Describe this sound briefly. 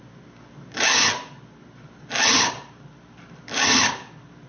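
A saw file rasping across the teeth of a Spear and Jackson dovetail saw as they are sharpened.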